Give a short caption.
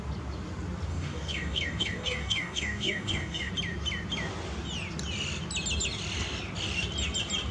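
A songbird singing.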